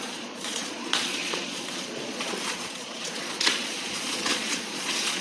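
Plastic bubble wrap rustling and crackling as it is slit with a small knife and pulled open, with scattered sharp crinkles.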